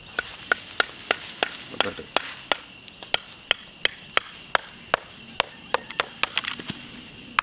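Claw hammer tapping a terracotta clay pot in light, quick strokes, about three a second, with a short pause near the end. The pot is being chipped open to free the hardened candy set inside it.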